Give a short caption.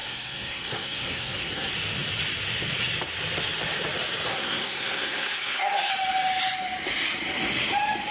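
Narrow-gauge steam locomotive passing under heavy steam.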